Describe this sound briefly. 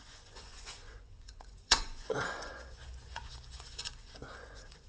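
Hammer striking a large flat screwdriver set into the rusted ABS sensor bore of a wheel hub, trying to drive out the seized remains of a broken ABS wheel-speed sensor.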